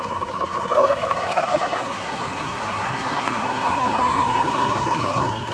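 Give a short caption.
Electric dirt bike's motor whining as it rides.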